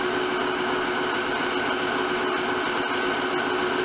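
Motor-driven alternator set running at steady speed: an even machine drone with a constant hum tone and a higher whine that do not change.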